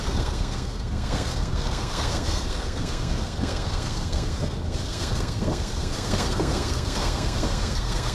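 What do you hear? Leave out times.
Heavy rain and strong wind on a vehicle at the edge of a tornado, heard from inside the cab: a steady, loud wash of rain with a deep wind rumble and scattered drops tapping on the glass.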